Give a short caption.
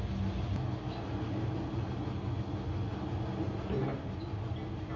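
Steady mechanical drone of a metal-forming press running in a rim-plate workshop, with scattered sharp metallic knocks.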